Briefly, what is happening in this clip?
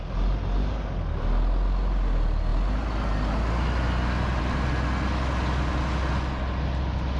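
1999 Mack mixer truck's diesel engine idling steadily.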